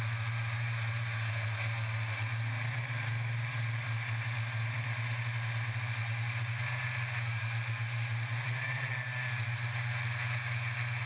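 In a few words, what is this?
drone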